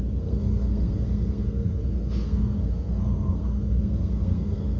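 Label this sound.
background rumble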